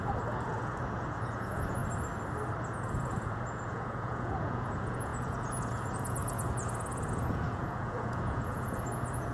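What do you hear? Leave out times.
Steady outdoor background hiss with a low hum, over which short high-pitched chirps repeat.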